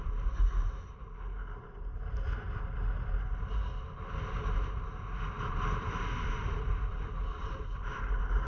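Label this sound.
wind noise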